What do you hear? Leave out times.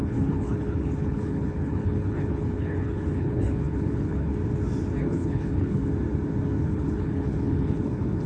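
Steady cabin noise of a Boeing 737 MAX 8 taxiing, its engines humming at low power with a steady tone under the noise.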